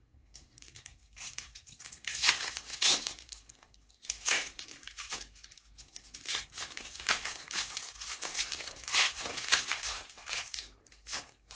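Clear cellophane wrapper crinkling as it is pulled off a hard-candy lollipop: a dense, irregular run of crackles that starts about half a second in.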